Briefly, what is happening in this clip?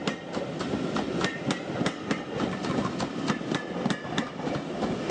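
Steam locomotive working hard as it approaches with a dense exhaust rush.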